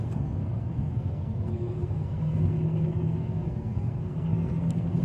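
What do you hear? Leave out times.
Iveco Daily route minibus driving, heard from inside the cabin: a low engine hum with road noise.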